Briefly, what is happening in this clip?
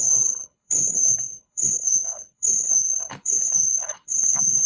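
Audio feedback echo loop in a video call.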